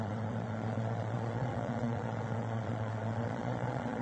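A motor engine running steadily at a constant speed, a low even hum with no revving.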